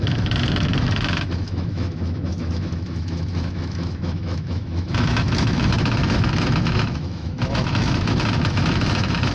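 Aerial cable-car cabin in motion, a steady rumbling and rattling noise from the cabin and its cable run, louder briefly about half a second in and again from about five seconds in until near the end.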